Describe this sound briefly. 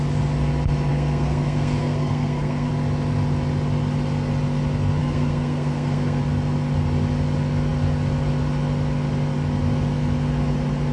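Steady electrical mains hum with several overtones.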